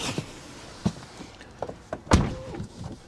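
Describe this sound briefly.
Small clicks and handling noise of someone getting into a Tesla Model 3.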